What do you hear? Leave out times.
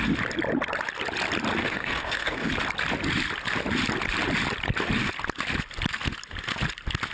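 Rapid knocking and rustling from a GoPro camera housing strapped to a moving dog's chest harness: fur brushes over the case and the loosely fastened camera keeps knocking against the dog's chin.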